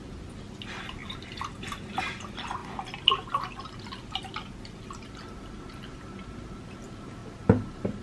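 Milk poured from a carton into a glass tumbler, splashing and dripping for about four seconds. A single sharp knock follows near the end.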